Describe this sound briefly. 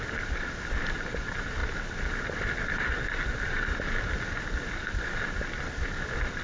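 Mountain bike rolling over a grass and gravel trail, heard from its handlebar.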